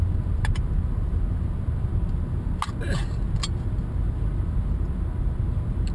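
Steady road and engine rumble inside a moving car's cabin, with a few small clicks and one sharp metallic snap about two and a half seconds in as a pull-tab food can is opened.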